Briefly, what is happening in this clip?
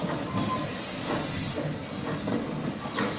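Small steam tank locomotive pulling a short goods train away, its steam hissing over a quick rhythmic beat of exhaust. It grows gradually quieter as it draws off.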